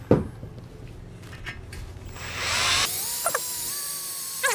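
Electric hand drill spinning up about two and a half seconds in, then running steadily at speed with a held whine as its bit bores into a steel tube. A single knock comes just after the start.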